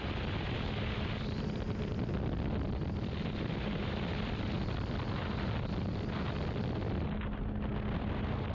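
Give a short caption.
Engine and propeller of an open-cockpit light aircraft running at high power, with a steady hum under heavy wind noise on the microphone, through the takeoff roll and lift-off.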